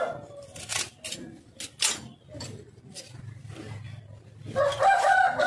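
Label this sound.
rooster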